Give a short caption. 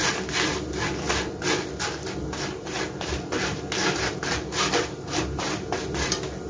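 Spoon stirring a panful of dried anchovies in a frying pan: a quick, irregular run of dry scraping, rustling strokes as the nearly crisp fish are turned.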